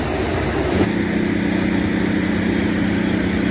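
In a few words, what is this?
mechanical hum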